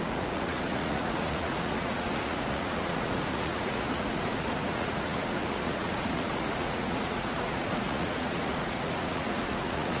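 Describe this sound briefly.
Steady rushing of flowing river water, an even noise that holds at one level throughout.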